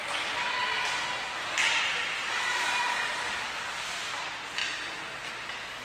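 Rink noise of an ice hockey game: a steady wash of sound from the ice and the arena, broken by sudden knocks and scrapes of sticks, puck and skates, sharpest about two seconds in and near five seconds, with faint voices behind.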